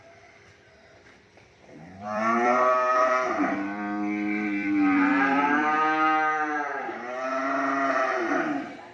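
A cow mooing: one long, loud call in three drawn-out parts, starting about one and a half seconds in and dying away near the end, its pitch rising and falling.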